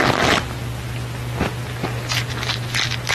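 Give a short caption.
Tissue paper crinkling and rubbing against a camera lens, close to the microphone, in several short bursts of dry rustling.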